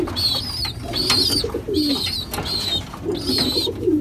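Domestic pigeons cooing repeatedly, short low falling calls every half second to a second. A thin high chirping repeats over them.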